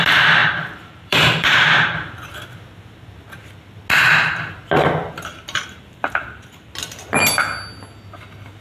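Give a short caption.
Hammer striking a small sheet-metal blower fan impeller on a wooden board: about a dozen uneven blows, several with a short metallic ring.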